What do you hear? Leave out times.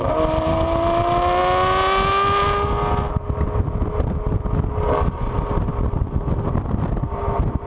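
The 6.0-litre V12 of a 2014 Aston Martin V12 Vantage S, modified with VelocityAP's Power Pack, pulling hard under acceleration.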